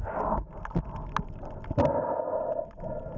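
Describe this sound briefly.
Underwater sound picked up by a camera in a waterproof housing while a spearfisher swims with a speargun: a muffled rush of water with scattered knocks and clicks.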